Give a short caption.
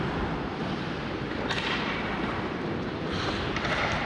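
Ice-rink hockey play in a large echoing arena: a steady wash of skates and play noise, broken by several sharp clacks of sticks and pucks.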